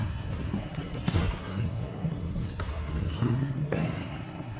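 Badminton rally: rackets strike the shuttlecock with sharp cracks, four times about a second or so apart, while sneakers squeak on the wooden court floor. A low rumble of the large hall runs underneath.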